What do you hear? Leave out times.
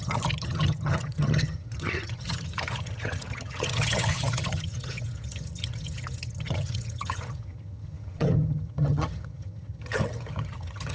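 Glass mason jars being washed by hand in soapy water in a stainless-steel sink: water sloshing and a cloth scrubbing the glass in swelling strokes, with small clinks throughout.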